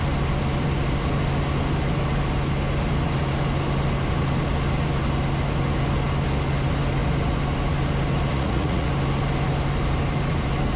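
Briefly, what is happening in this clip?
Helicopter in flight heard from inside the cabin: a steady, unchanging drone of engine and rotors with a strong low hum.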